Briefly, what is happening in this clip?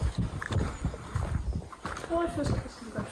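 Footsteps of a person walking at an even pace over a hard floor, quiet.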